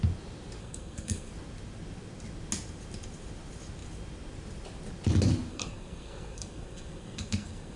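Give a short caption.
Scattered light clicks and taps of a carbon-fibre FPV racing drone frame and its parts being handled and set down on a silicone work mat.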